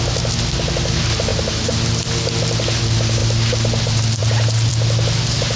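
Metal chain whip being swung and handled, giving light metallic clinks and one sharp clink near the end. Under it is a steady low hum with bursts of rapid ticking.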